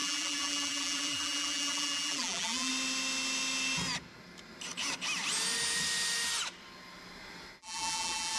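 Cordless drill running under load while drilling holes through steel bumper plate. Its motor whine holds steady but shifts pitch several times, with brief breaks about three and a half and seven and a half seconds in.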